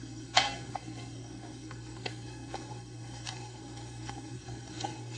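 Spoon stirring strawberry gelatin into hot water in a small aluminium saucepan, tapping against the pan in a string of faint, irregular ticks, with one sharper knock just under half a second in.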